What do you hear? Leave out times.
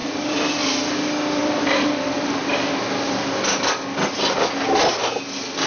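Track-renewal machine at work laying concrete railroad ties: a steady mechanical hum that swells and fades, under frequent irregular clanks, knocks and scraping of ties and steel.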